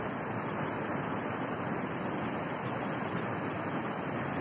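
Swollen, muddy river in flood rushing past in a strong current: a steady, even rush of water.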